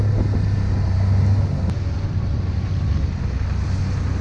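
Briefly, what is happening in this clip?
Ski-Doo Skandic SWT snowmobile's 900 ACE three-cylinder four-stroke engine pulling away under the load of two towed sleds.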